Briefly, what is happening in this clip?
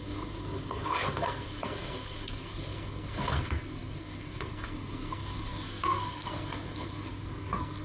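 A spatula clicks and knocks against a frying pan in scattered strokes while an omelette cooks. Later, thin plastic packaging crinkles in two bursts as sliced cheddar is pulled from its bag. A steady low hum runs underneath.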